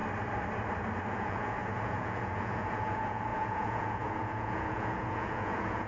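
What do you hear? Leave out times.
Sapporo Municipal Subway 9000 series train running, heard from inside the car: a steady rumble of its rubber tyres in the tunnel.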